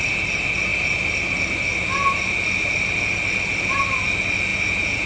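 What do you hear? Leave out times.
Night chorus of crickets and other insects: a steady, high-pitched trilling with an even pulsing rhythm.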